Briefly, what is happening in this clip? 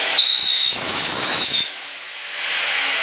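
Power saw cutting an aluminium window profile.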